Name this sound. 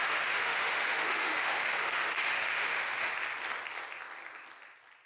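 applause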